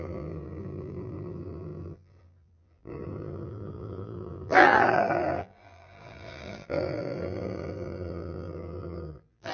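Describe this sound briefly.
Dog growling and snarling aggressively: long low growls broken by short pauses, with louder snarling outbursts several times.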